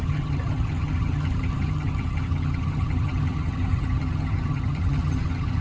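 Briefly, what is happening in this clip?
Lifted square-body Chevy K5 Blazer's engine idling steadily.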